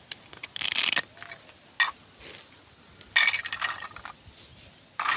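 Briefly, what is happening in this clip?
Plastic toy fruit and vegetables being cut apart with a plastic toy knife.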